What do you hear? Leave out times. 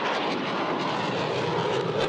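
Eurofighter Typhoon jet fighter with twin EJ200 turbofans passing overhead in a display flight: a steady jet rush whose pitch sinks slowly.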